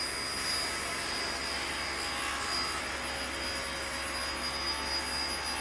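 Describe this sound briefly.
Sliding table panel saw running with its dust extraction, a steady whine over hiss, as a slatted oak tambour panel is fed through.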